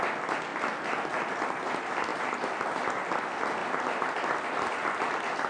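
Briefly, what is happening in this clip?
A roomful of people applauding.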